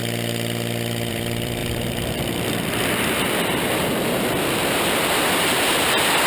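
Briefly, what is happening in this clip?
Zlin 50 aerobatic plane in flight, heard from a camera mounted outside on the airframe.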